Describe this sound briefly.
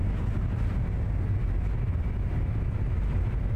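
Passenger ferry under way: a steady, deep low rumble from its engines, with a haze of water and wind noise over it.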